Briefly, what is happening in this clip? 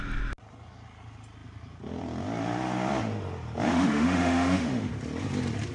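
Motocross dirt bike engine revving as the bike rides the dirt track, its pitch rising and falling with the throttle.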